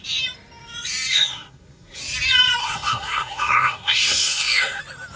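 Domestic cat meowing in drawn-out yowls: a short faint call, then one falling in pitch, then a long wavering call of about two seconds that breaks into a harsh, breathy stretch near the end.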